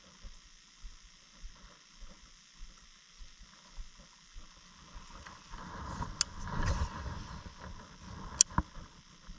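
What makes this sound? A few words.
fishing reel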